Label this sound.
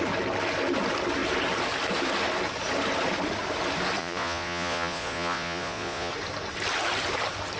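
splashing water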